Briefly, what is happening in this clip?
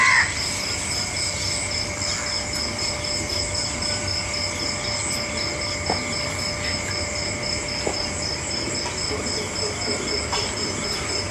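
Insects chirping steadily in a high, evenly pulsing trill, with a few faint brief knocks.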